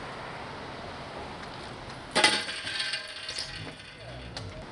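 A single sharp metallic clank from a BMX bike about two and a half seconds in, ringing briefly, followed by a few lighter clinks.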